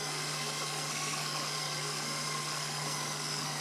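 KitchenAid Professional HD stand mixer running at a constant speed, its flat beater creaming butter and sugar in the steel bowl: a steady motor whine over a low hum.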